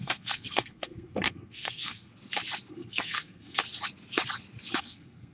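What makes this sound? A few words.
trading cards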